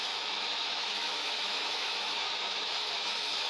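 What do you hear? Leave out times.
Large stadium crowd making a continuous, steady din of cheering and shouting, with a faint steady hum underneath.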